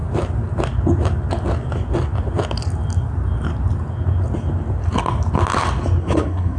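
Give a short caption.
Close-miked crunching and chewing of dry white Turkistan clay.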